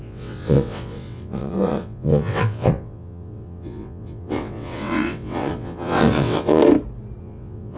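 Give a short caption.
Unboxing an enamelled cast-iron Le Creuset pot: cardboard packaging rustling and scraping, with sharp knocks as the heavy lid and pot are handled.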